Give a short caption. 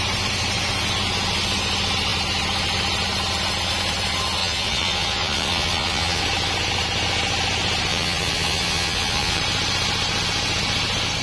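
Homemade band sawmill running steadily, its engine and band saw blade making a constant mechanical drone with a hiss above it.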